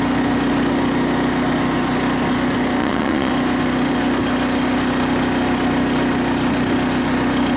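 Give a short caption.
Small petrol engine of a forestry monorail carrier running steadily under load as it hauls the cart up the rail on a slope, an even drone.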